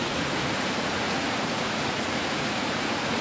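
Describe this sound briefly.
Creek in flood: swollen, turbulent water rushing over falls and through rapids, a steady loud rush of water.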